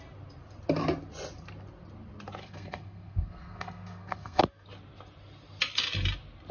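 Knocks and clinks from a steel mixer-grinder jar and its plastic lid being handled and set down: a few separate strikes, the sharpest about two thirds of the way in, with a short clatter near the end. The grinder motor is not running.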